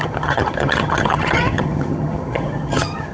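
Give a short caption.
Clear plastic bag holding watery homemade slime being squeezed and kneaded by hand: a run of rapid, irregular small clicks and crinkles. The slime is still watery and has not set into a slime.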